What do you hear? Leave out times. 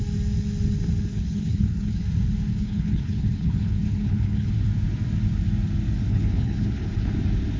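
Claas Jaguar 870 forage harvester running under full load, its engine and cutterhead making a steady loud drone while it chops corn and blows the crop into a forage wagon.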